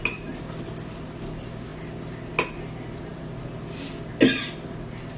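Metal forks clinking against bowls as two people eat noodles: about four sharp clinks a second or two apart, over a steady low hum.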